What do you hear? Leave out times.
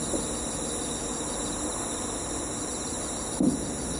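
Distant fireworks shells bursting as short dull booms, about six spread out.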